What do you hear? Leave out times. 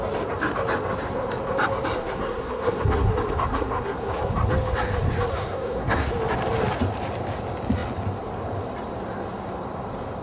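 A lurcher panting close by, with a few sharp clicks and knocks along the way.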